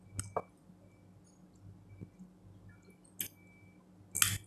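Close-up eating sounds: a few soft clicks and wet mouth smacks while chewing and handling food with the fingers, the loudest a short, noisier smack near the end.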